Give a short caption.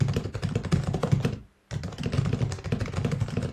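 Fast touch-typing on a stock HHKB Hybrid Type S keyboard, its silenced Topre capacitive switches giving a dense, steady stream of muted keystrokes. The typing breaks off for a few brief pauses along the way.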